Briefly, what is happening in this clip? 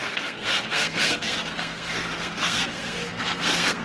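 Polystyrene foam packing blocks and cardboard carton flaps rubbing and scraping against each other as a boxed unit is slid out of its box.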